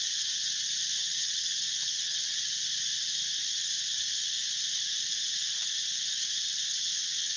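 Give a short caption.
Steady chorus of insects, a dense unbroken high buzzing hiss that holds an even level throughout.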